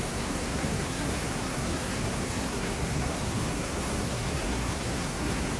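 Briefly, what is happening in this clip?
A river in flood after heavy rain, rushing over a rocky waterfall cascade as a loud, steady wash of white water.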